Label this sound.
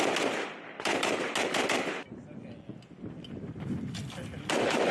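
rifle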